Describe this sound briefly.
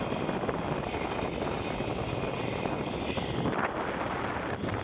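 Steady rush of wind buffeting a helmet-mounted action camera's microphone, mixed with the zip line trolley running along the steel cable.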